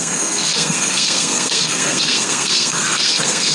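An insect calling in a steady rhythm of short, raspy, high chirps, about two a second, starting under a second in.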